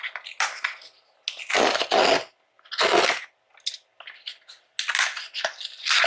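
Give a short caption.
Cardboard blind box being opened by hand, its flaps and inner card pulled and torn.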